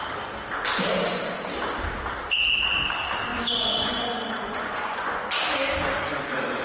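Table tennis doubles rally: the ball clicking off paddles and the table in quick succession, with a few short high squeaks between hits.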